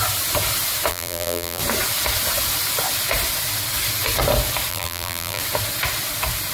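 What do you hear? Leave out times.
Diced tomato sizzling in oil in a non-stick frying pan as it softens, stirred with a wooden spoon that taps and scrapes against the pan.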